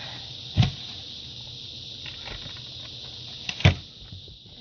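Two sharp thumps, about three seconds apart, over a faint steady hiss.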